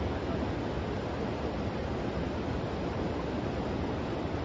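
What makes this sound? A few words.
stream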